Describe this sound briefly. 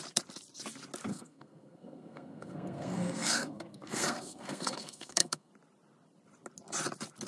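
Craft knife slicing through leather along a steel ruler in a series of short scraping cuts, with the leather and plastic template sleeve rustling as they are handled.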